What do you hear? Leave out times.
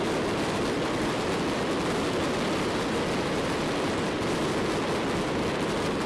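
Aerial fireworks display.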